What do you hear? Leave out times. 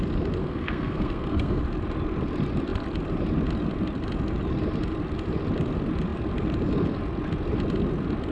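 Steady rush of wind over the camera's microphone, mixed with tyre noise from a bicycle being ridden on asphalt.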